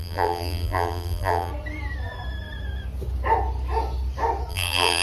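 Young green parrot chick calling: a loud, high squawk at the start, then a run of short calls repeated about twice a second, and another loud squawk near the end.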